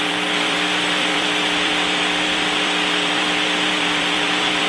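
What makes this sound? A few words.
radio channel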